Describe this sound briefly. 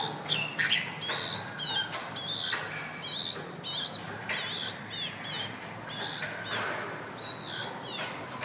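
Red-whiskered bulbul giving a run of quick chirps and short, bending whistled notes, with scattered soft clicks between them. This is a male calling during its wing-spreading courtship dance.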